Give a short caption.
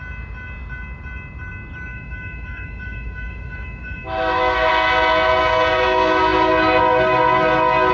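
BNSF diesel freight locomotive's air horn.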